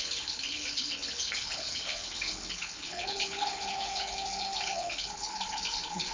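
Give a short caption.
Rolled pork chop morcon frying in hot oil in a pan, a steady sizzle throughout.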